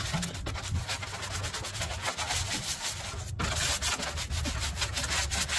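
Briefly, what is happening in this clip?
Brush scrubbing the fibrous insulation pad under a pickup's hood: a steady run of scratchy back-and-forth strokes.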